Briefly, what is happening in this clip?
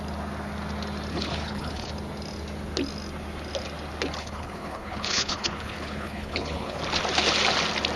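Water splashing in short bursts beside a small boat as a hooked largemouth bass thrashes at the surface, over a steady low hum.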